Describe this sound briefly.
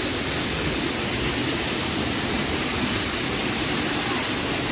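Waterfall: the steady, even rush of falling water.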